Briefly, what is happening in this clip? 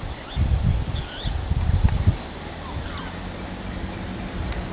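Steady high-pitched insect drone from the roadside forest, with a few short bird chirps.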